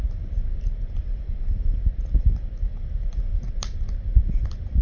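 Two chihuahuas scuffling on a fleece bed and blanket: soft low thumps and rustling from their paws and bodies, with faint clicks and one sharp click about four seconds in.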